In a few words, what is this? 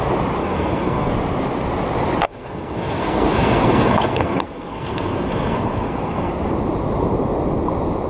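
ocean waves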